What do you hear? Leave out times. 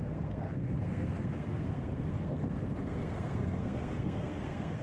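Heavy diesel construction machinery, a CFA piling rig and an excavator, running steadily, with heavy wind buffeting the microphone.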